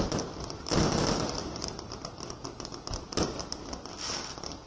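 Fireworks crackling and popping rapidly, with a louder bang about a second in and another a little past the middle.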